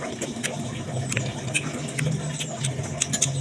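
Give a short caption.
Close-miked mouth sounds of eating santol fruit.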